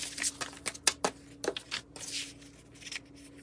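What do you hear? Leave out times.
Sheets of kraft paper handled on a cutting mat: repeated rustling swishes as they are folded, slid and squared up, with sharp crinkles and taps, all sped up to double speed. A faint steady hum runs underneath.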